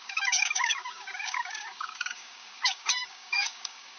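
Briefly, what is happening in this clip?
Short bursts of squeaky, high-pitched, voice-like chatter with no low end.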